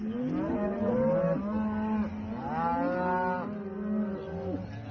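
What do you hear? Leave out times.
A herd of Aberdeen Angus cattle mooing constantly, many calls overlapping, some low and drawn out, others higher and arching.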